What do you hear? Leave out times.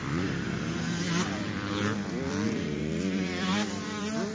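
Motocross bikes' engines revving as riders pass through a corner one after another, the engine pitch rising and falling again and again with the throttle.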